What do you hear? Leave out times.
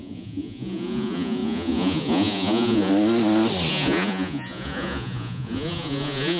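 Enduro dirt-bike engines revving hard, pitch swinging up and down quickly as the riders blip and roll the throttle over rough ground.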